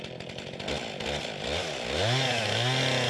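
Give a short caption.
Stihl chainsaw boring into a log to clear out a mortise.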